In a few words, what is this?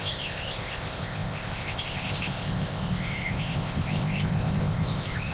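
cricket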